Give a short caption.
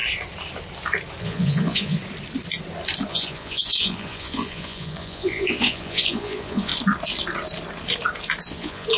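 Fingers scrubbing shampoo lather into hair make soft, regular squishing strokes.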